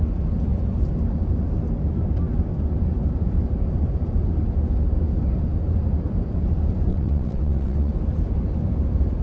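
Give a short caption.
Jet airliner cabin noise in flight: a steady, deep rumble of engines and rushing air, heard from inside the cabin by a window seat.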